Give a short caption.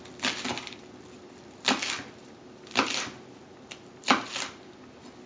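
Kitchen knife slicing scallions on a wooden cutting board.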